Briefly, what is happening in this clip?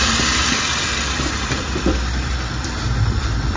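Chicken curry sizzling in hot butter in a clay handi pot on the flame, a soft steady crackle that gradually quietens, with a few faint clicks.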